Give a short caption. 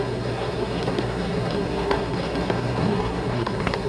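Steady hum of a vehicle running, heard from inside the cabin, with scattered sharp ticks of rain striking the glass.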